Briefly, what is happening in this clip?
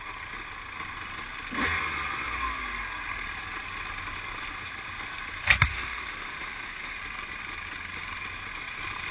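ATV engine running while riding a dirt trail.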